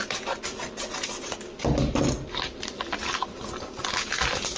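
Scissors snipping through a padded paper mailer envelope, then the envelope rustling and crinkling as it is pulled open, with a louder knock about two seconds in.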